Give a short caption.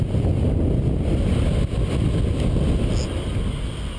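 Wind rushing and buffeting on the helmet-camera microphone of a BASE jumper flying under canopy.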